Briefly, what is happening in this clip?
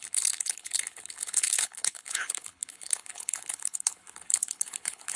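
Thin plastic film wrapper of a cookie tube crinkling and tearing as it is peeled open by hand.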